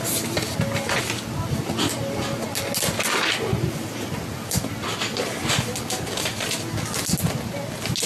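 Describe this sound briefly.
Glossy magazine pages being turned by hand, paper rustling and swishing in short separate bursts several times over.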